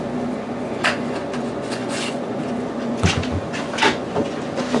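Two sharp knocks on a kitchen countertop, about a second in and again about four seconds in, with a brief rattle between, as spice containers are handled, closed and set down. A faint steady hum runs underneath.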